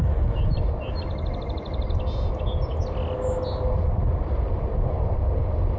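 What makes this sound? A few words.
wind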